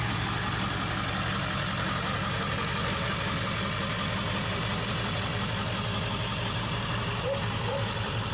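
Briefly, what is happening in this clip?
A 2002 Ford tow truck's engine idling steadily.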